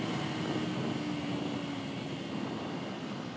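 Aprilia RSV4 RF's V4 engine heard onboard under loud wind rush. At the start the rising engine note breaks off, and a lower note falls slowly as the bike rolls off, fading into the wind noise by about halfway.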